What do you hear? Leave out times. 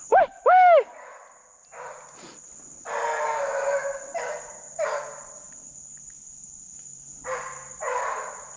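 Deer hounds baying in irregular bouts as they run a track, over a steady high drone of insects.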